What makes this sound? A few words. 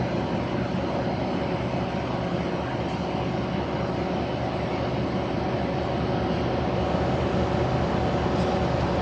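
diesel locomotive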